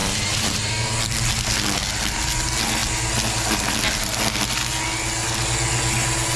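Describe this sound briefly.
Electric string trimmer running steadily as it cuts weeds.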